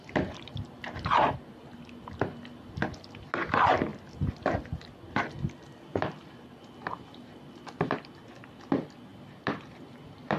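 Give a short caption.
A spoon stirring a thick, creamy salad mixture in a plastic bowl: irregular wet squelches.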